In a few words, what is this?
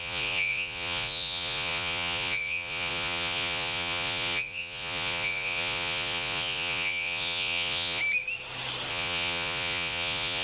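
bird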